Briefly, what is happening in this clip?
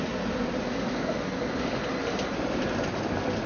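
Tatra T3-family trams running on street track: the steady rumble and rattle of wheels and traction equipment as a low-floor T3R.PLF tram pulls past.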